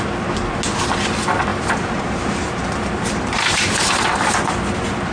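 A paper instruction leaflet being unfolded by hand: a sharp snap of paper at the start, a few soft crinkles, then a burst of crackly paper rustling about three and a half seconds in as the sheet is opened out flat.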